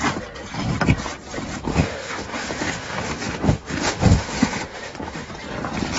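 Gloved hands scooping and scraping loose soil out of a narrow trench, with irregular dull thuds.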